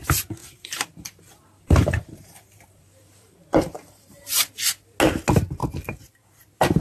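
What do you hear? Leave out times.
Fiskars X17 splitting axe striking and splitting dry firewood on a chopping block.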